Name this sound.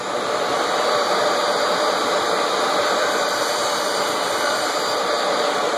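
table saw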